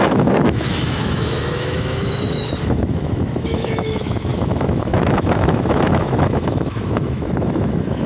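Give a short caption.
Motorcycle riding in city traffic: its engine running and wind rushing over the microphone.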